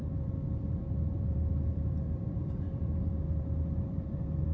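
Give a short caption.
Airbus A321 airliner cabin noise: a loud, steady rumble of engines and airflow with a constant hum running through it.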